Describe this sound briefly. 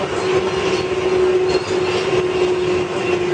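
Inside an R188 subway car on the 7 train running at speed through a tunnel.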